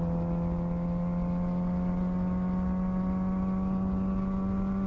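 2006 Suzuki GSX-R600's inline-four engine running under load in gear at road speed, its pitch climbing slowly and evenly as the bike gains speed.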